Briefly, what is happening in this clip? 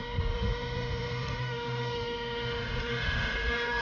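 Radio-controlled model Curtiss Pusher biplane's motor and propeller running at a steady pitch in flight, a steady whine.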